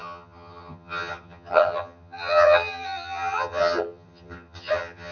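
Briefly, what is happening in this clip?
A person gasping and whimpering in wordless panic, in short breathy bursts.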